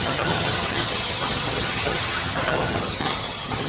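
Small paper cup forming machine running: a steady mechanical hiss with sharp knocks from its stations every half second to a second, and a faint high whine that rises over the first second and then slowly falls.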